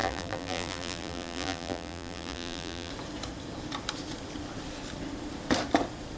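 Soft handling of a plastic toy quadcopter and its remote control over a cardboard box: a few light clicks and knocks, then a louder rustle near the end, over a faint steady room hum.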